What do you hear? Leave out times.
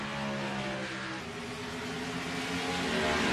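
Race car engine accelerating hard.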